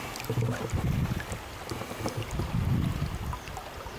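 Water splashing and sloshing as a hooked brown trout is drawn to the surface and grabbed by hand. Irregular low rumbles from handling or wind on the microphone come twice, about half a second in and again near three seconds.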